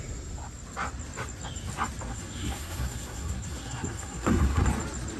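Dogs' paws thudding on turf as they run across a lawn, loudest as a quick run of low thumps about four seconds in, with scattered soft rustles and ticks before it.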